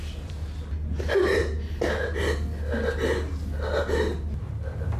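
A woman sobbing: a run of short, gasping, shaky breaths about two a second, starting about a second in, over a low steady hum.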